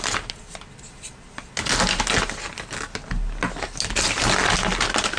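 Plastic packaging crinkling and rustling as it is handled and opened, in two spells with a lull about half a second in.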